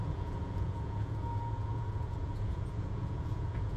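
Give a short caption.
Metro train running through a tunnel, heard from inside the car: a steady low rumble with a constant whine above it.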